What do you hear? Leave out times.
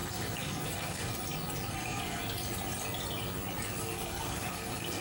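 Aquarium water trickling and dripping steadily, with a scatter of small drips throughout, over a faint steady hum.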